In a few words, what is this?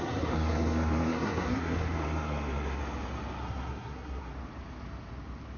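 motor vehicle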